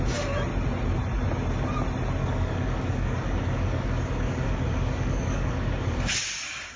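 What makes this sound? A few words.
truck engine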